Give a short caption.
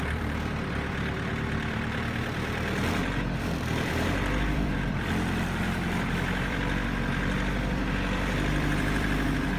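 John Deere compact tractor's engine running while the tractor drives and carries a loaded front-end loader bucket.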